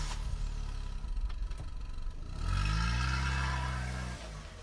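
An engine running low, then revving up about two and a half seconds in, holding the higher speed, and dropping away shortly before the end.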